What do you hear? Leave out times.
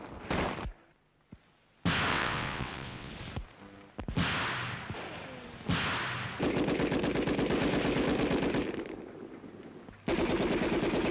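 Gunfire: several sudden single reports, each dying away in a ringing tail. A long burst of rapid automatic machine-gun fire follows.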